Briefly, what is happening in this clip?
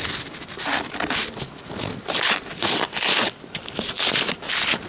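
Paper and cardboard rustling and scraping as fingers turn and handle a Tropic Exploder 4 firecracker tube on a stone countertop: a run of short, irregular crinkles and scrapes.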